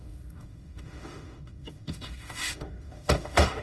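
A plastic 12-inch paper trimmer being set down on a craft cutting mat with the paper page: soft sliding and rustling of paper, then two sharp knocks about a third of a second apart near the end.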